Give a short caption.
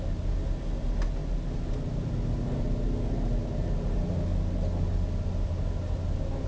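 Amtrak passenger train pulling out of the station, heard from inside the car: a steady low rumble of the moving train, with a couple of faint clicks.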